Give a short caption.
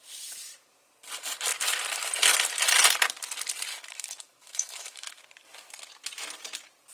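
Clear plastic bags full of LEGO bricks crinkling as they are picked up and handled, in irregular bursts.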